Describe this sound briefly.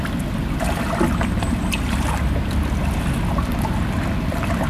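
River water lapping gently at a rocky bank over a low steady rumble.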